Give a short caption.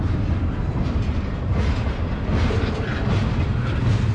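Double-stack intermodal freight train rolling past at speed: a steady loud rumble of steel wheels on rail, with repeated sharp clicks and now and then a brief squeal.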